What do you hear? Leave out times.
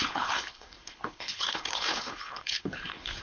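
Footsteps crunching over dry debris and through undergrowth, an irregular run of crunches, cracks and rustles.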